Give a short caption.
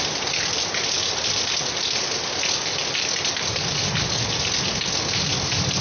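Steady rain falling during a thunderstorm, with many separate drop hits close by.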